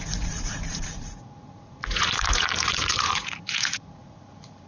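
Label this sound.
lip gloss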